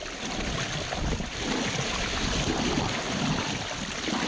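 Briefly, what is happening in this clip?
Wind buffeting the microphone and water rushing along the hull of a small sailboat under way.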